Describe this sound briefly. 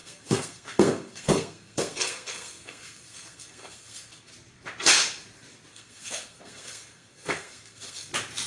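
Soft grass broom (walis tambo) sweeping a floor: irregular swishing strokes of the bristles.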